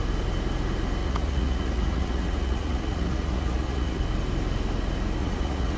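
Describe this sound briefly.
Car engine running steadily, heard from inside the cabin as a constant low hum, with a faint steady high-pitched tone over it.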